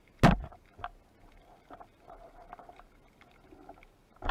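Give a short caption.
Sharp knocks and clicks from handling a wooden speargun underwater, picked up through the housing of the camera mounted on the gun. A handful of separate knocks, with softer rubbing and rumbling between them.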